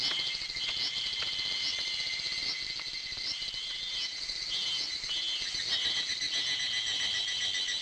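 Steady high-pitched insect chirring, with a short rising chirp repeating a little faster than once a second, and faint footsteps on the dirt.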